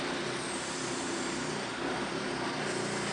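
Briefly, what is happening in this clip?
Many voices together holding a steady low drone on several pitches at once, as a group vocal and breathing exercise.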